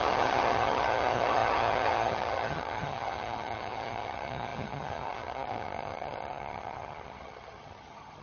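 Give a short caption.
Class 66 diesel-hauled freight train, its wagons loaded with long pipes, passing over the level crossing at speed.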